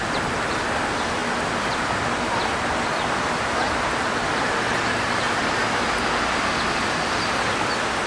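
Steady outdoor ambience: an even rushing hiss with faint, scattered short high chirps.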